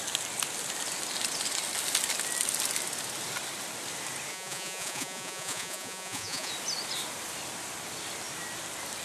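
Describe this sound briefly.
Outdoor ambience: a steady hiss with a few short, faint bird chirps scattered through, and the odd soft click.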